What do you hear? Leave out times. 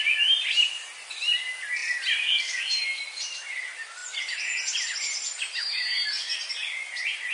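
Birds chirping and singing in a busy chorus of many short, overlapping calls and trills, over a faint steady hiss.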